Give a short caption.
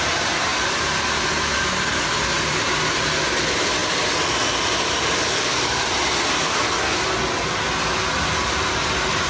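Handheld hair dryer blowing hair, a steady rushing noise that swells louder and fades several times as the dryer is moved around the head.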